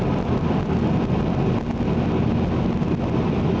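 Steady engine and road noise heard from inside a moving Vauxhall Corsa with a 1.2-litre engine, a low, even rumble while cruising.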